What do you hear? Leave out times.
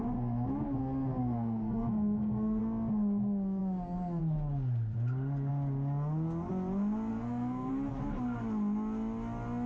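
Honda Civic EK4's B16 four-cylinder engine heard from inside the cabin.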